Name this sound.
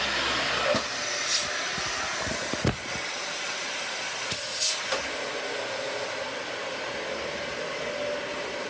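vacuum cleaner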